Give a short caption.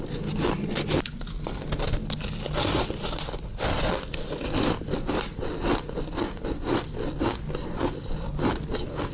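Ice being bitten and chewed close to the microphone: a fast, unbroken run of crisp crunches.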